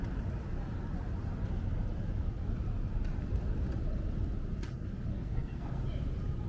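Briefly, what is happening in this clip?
Outdoor city street ambience heard while walking: a steady low rumble of traffic and street noise, with passersby talking now and then.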